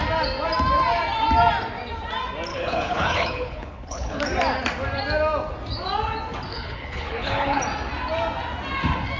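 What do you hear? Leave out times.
Basketball being dribbled on a hardwood gym floor amid the talk and shouts of players and spectators.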